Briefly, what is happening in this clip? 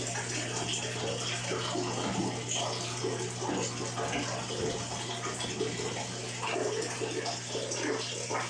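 Shallow water in a turtle's tub sloshing and splashing in small irregular splashes as a hand moves through it and lifts a snapping turtle out, over a steady low hum.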